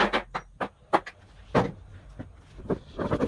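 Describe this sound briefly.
Hard plastic clicking and clattering as plastic ground stakes are pulled from the clips on the ribbed plastic underside of a faux-stone stepping stone and the tile is shifted.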